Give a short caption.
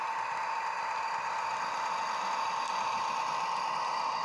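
Bachmann OO-gauge Class 43 Warship model locomotive's Loksound 5 sound decoder playing a diesel engine running under power through its small 25x25x7 megabass speaker.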